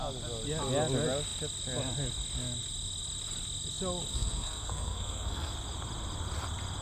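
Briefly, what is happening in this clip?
Crickets trilling in a steady, continuous high-pitched chorus.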